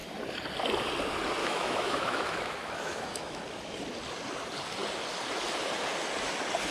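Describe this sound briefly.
Small waves washing up onto a sandy beach, the surf rising and falling several times, with wind on the microphone and a few faint clicks.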